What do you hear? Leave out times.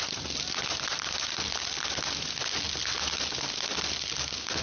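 Fireworks set on a burning effigy going off without a break: a dense, continuous crackling with many sharp pops from fountains, roman candles and small aerial bursts.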